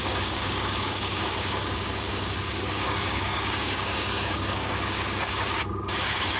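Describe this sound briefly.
Fengda starter airbrush spraying paint in bursts.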